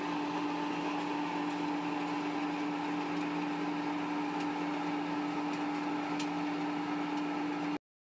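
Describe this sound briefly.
Flat die feed pellet mill and its electric motor running steadily with the screw conveyor feeding it: a constant machine hum with a few faint scattered ticks.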